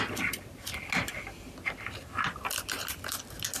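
Scissors snipping and clicking as a small plastic packet is cut open: scattered sharp clicks, one louder about a second in, then a run of small quick clicks near the end.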